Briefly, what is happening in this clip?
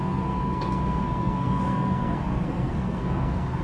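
A steady low hum with a constant high whine underneath.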